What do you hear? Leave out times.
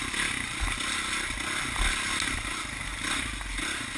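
Dirt bike engine revving up and down as it is ridden over rough trail, with clattering knocks from the bike over bumps.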